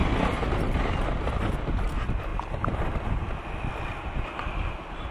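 Motorcycle riding along a dirt road, its engine running under a steady rumble of wind buffeting the microphone.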